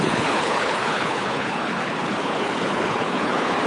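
Steady rushing noise of a Boeing 929 Jetfoil running fast on its foils, the gas-turbine waterjet and its spray blending with the wash of the sea.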